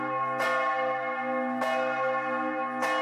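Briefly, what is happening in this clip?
The church bell 'La Misericordia' in Giotto's Campanile ringing.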